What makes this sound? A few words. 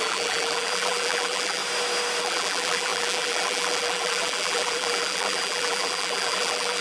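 ducted fan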